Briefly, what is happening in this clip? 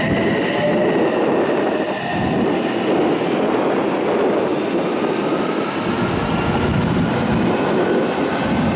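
Odakyu Line electric commuter train running alongside the platform: wheels rumble and clatter on the rails under the whine of its electric motors, with steady high tones and some wheel squeal.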